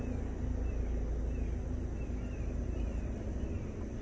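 A small bird repeats short falling chirps, about two a second, over a steady low rumble.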